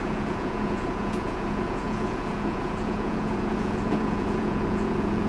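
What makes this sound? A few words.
bus engine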